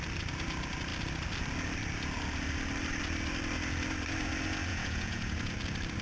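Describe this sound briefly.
Dirt bike engine running at low, varying throttle, its note rising and falling, with occasional knocks and rattles from the bike jolting over rocks and roots.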